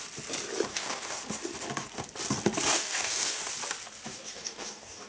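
Packaging crinkling and crackling as it is handled and unwrapped by hand, a dense run of small crackles.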